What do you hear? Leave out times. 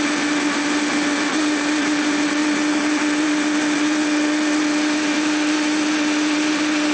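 High-powered countertop blender starting up and blending chunks of fruit with water into a smoothie.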